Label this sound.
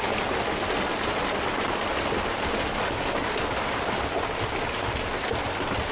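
rain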